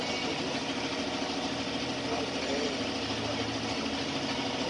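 Vehicle engine idling steadily, with a low, even throb, while the vehicle waits at a red light.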